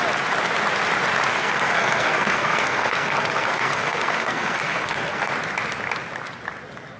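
Large arena audience applauding, the dense clapping of many hands. It holds steady and dies away over the last second or so.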